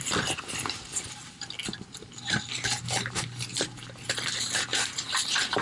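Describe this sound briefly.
Rustling and crinkling of a small green doll-sized fabric hood being handled and bunched up by hand, mixed with light clicks and taps of small plastic parts.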